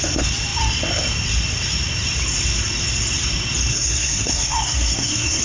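Steady high-pitched insect buzz over outdoor ambience, with a few short rustles in dry leaf litter and two faint short chirps, about half a second in and near the end.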